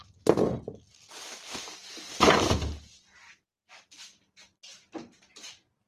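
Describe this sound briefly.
Food jars and containers being taken out of a broken refrigerator and dropped into a plastic bag.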